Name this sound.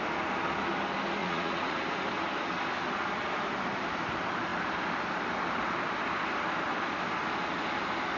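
military vehicle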